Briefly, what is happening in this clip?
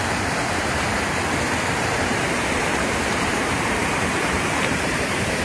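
Mountain stream running over rocks: a steady, even rush of water.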